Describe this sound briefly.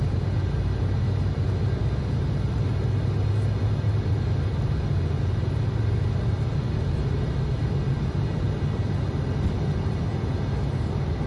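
Cabin noise of an Embraer 175 regional jet during takeoff: a loud, steady low rumble from its twin turbofan engines and the airflow and airframe around the cabin.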